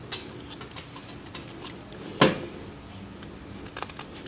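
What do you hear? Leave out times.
Pocketknife blade paring small chips from a linden twig: scattered light clicks and scrapes.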